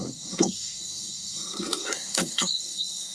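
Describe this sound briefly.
Irregular knocks and scrapes of stones and digging as rocks are dug in and set as supports under a shed.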